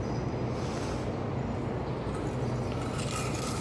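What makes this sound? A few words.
goalball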